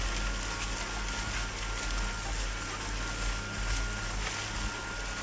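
Chisel plow's disc gang cutting through corn stalks and soil: a steady low rumble with scattered crackling of stalks and clods and a thin steady whine over it.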